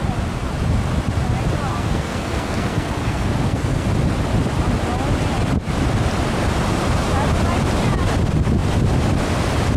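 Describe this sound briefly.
Ocean surf breaking and washing into the shallows: a steady rush of water.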